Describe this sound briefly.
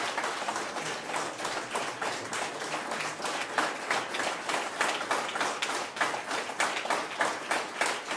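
Audience applauding: dense clapping that breaks out suddenly and keeps up steadily.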